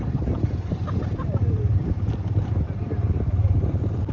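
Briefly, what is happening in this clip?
Motorcycle engine running steadily while riding, with wind rushing over the microphone.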